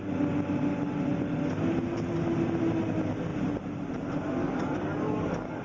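Komatsu PC300 excavator's six-cylinder diesel engine running under load while the machine swings, heard from inside the cab; its tone shifts a little in pitch, with a rising whine about five seconds in.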